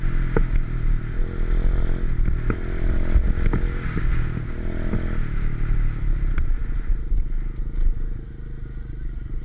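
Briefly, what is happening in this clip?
125cc pit bike's single-cylinder four-stroke engine running hard under a rider, its pitch rising and falling again and again as the throttle is opened and eased off, with a heavy low rumble throughout.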